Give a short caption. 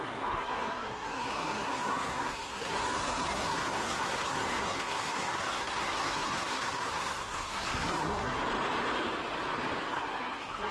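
Skis hissing and scraping over snow, with wind rushing on the microphone, the noise swelling and fading with a few brief dips.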